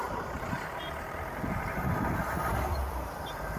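Driving noise from inside an open-top off-road vehicle at road speed: steady engine and tyre rumble with wind noise. A deeper rumble swells in the middle and fades by about two and a half seconds in.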